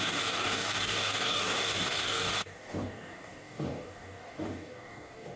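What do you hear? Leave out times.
Portable L8050 DTF inkjet printer at work.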